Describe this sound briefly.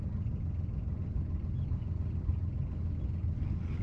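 A sailboat's inboard diesel engine runs steadily under way.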